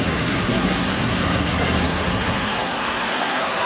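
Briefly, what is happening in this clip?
A riverboat's engine running steadily under way, with water rushing along the hull and the wake splashing against a small canoe alongside.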